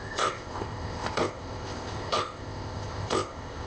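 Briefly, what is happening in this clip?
Blacksmith's hammer striking a steel anvil.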